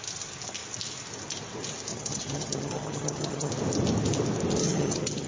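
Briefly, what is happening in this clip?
Steady rain hissing and pattering.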